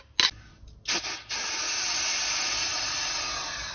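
A couple of sharp clicks, then a short spray followed by one steady spray hiss lasting about two and a half seconds, fading near the end.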